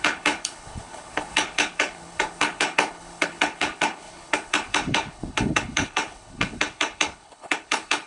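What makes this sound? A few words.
tool tapping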